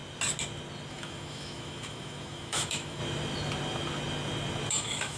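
Metal spoon clicking against the plate and crisp puris while yogurt is spooned on: faint, sharp clicks in small clusters, three times at fairly even intervals.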